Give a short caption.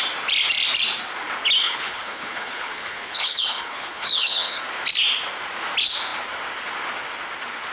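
Javan myna (jalak kebo) calling: loud, sharp high notes in quick runs of several at a time.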